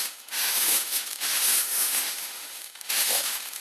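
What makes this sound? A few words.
plastic bag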